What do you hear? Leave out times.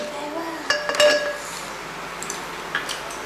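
Utensils clinking and knocking against dishes at a meal: a handful of separate sharp clinks, several with a short ringing tone.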